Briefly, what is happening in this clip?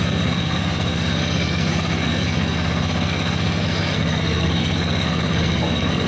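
Vertical band sawmill running steadily while a log is pushed through the blade and sawn into a board: a constant machine hum with a steady high whine over it.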